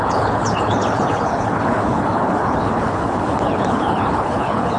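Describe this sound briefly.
Small birds chirping and trilling in many short, quick calls over a steady low background rush.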